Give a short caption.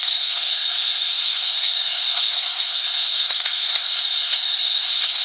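Steady hiss with a high whine in it and a faint steady lower tone, the self-noise of the recording.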